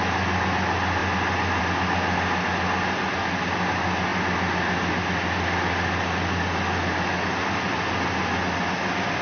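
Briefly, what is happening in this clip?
Chakki atta flour mill running at full speed: its electric motor drives the mill through spinning V-belts, giving a loud, steady machine hum with a constant low drone and a rushing whir.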